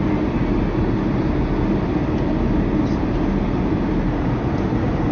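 Intercity bus's diesel engine idling, a steady low rumble heard from inside the cab.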